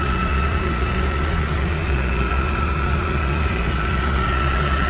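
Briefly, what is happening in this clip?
Handheld craft heat tool switched on and running steadily: a fan blowing with a steady high whine, used to heat-set chalk paste on a silk-screen stencil.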